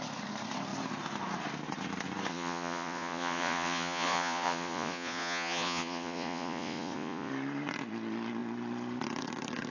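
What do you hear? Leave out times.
Mitsubishi Lancer Evolution rally car's turbocharged four-cylinder engine under hard acceleration.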